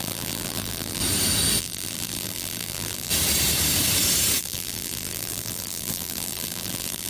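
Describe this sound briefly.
Freight cars rolling past on a curve: steel wheels rumbling steadily on the rails, with high-pitched wheel flange squeal that comes and goes.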